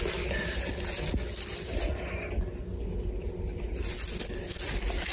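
Plastic stretch wrap crinkling and rustling as a wrapped, cardboard-backed laptop screen lid is handled, with a few small taps. The sound is faint.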